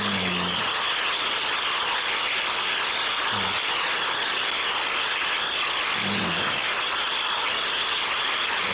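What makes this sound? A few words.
phone line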